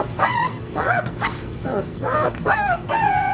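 Young puppy howling: a run of short calls that each rise and fall in pitch, then about three seconds in, one long held howl.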